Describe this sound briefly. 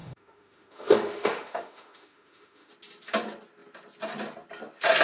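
Abrasive chop saw cutting through a round metal bar: two long passes of loud, even grinding hiss with a short pause between. Before them comes a run of scattered knocks and clatter.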